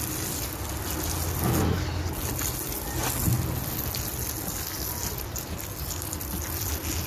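Hand pump spray bottle spraying water onto the potting soil of freshly planted onions: a steady, even hiss of water.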